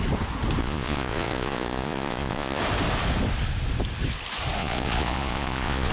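Sea surf washing up over wet sand at the water's edge, the wash swelling twice and briefly falling away about four seconds in, with heavy wind rumble on the microphone.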